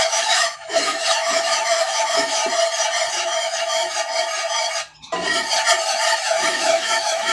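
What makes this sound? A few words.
whisk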